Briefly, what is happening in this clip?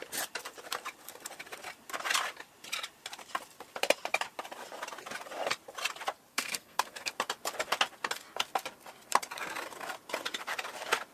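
A spatula scraping and tapping in a metal muffin-top pan, prying baked egg rounds loose. It comes as an irregular run of short scrapes and clicks.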